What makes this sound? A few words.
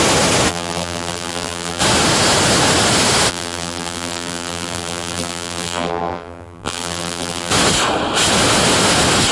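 rocket motor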